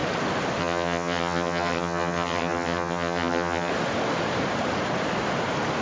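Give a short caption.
Steady rushing of a shallow river over rock shoals, with whitewater pouring past an old concrete dam: an even, unbroken roar of moving water.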